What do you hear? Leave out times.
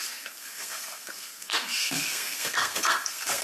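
A man laughing hard in repeated breathy bursts.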